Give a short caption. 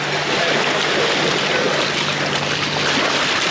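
Shallow seawater splashing and sloshing as a bull shark is dragged through the surf and let go, over breaking waves and wind buffeting the microphone.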